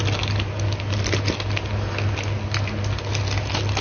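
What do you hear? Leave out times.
Clear plastic packaging crinkling as it is handled, in irregular short crackles.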